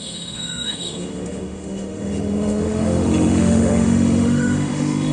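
An engine running, swelling louder about two seconds in and easing off near the end.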